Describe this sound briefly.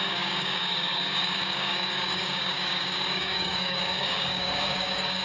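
Hexacopter's electric motors and propellers whining steadily in flight, loud and close, the pitch dipping briefly a few times.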